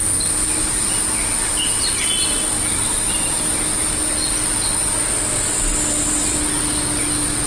水上巷, 埔里鎮桃米里 - Bird calls
Bird calls, Traffic noise, Stream
Puli Township, 水上巷